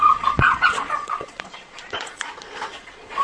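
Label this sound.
cockatiel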